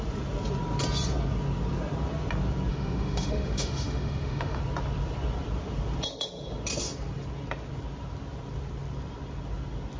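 Steel ladle scraping and clinking against a steel wok and platter as fried rice is scooped out, a scattered series of knocks with a louder clatter about six seconds in, over a steady low rumble.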